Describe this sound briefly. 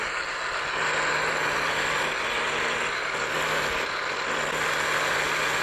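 Vertical milling machine's end mill cutting an aluminium bar.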